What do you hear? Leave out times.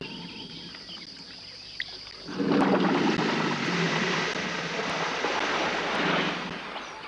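Swamp water sloshing and splashing around a person wading through it.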